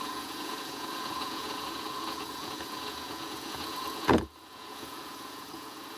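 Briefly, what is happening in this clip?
Royal Enfield Himalayan's single-cylinder engine running steadily while riding on a rough dirt road, with several sharp knocks as the bike jolts over bumps.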